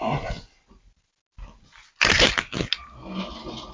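A short, crackly plastic clatter about two seconds in, then the quieter whir of the Lego City 60337 express train's battery motor with a faint high whine as the train rolls towards the ramp.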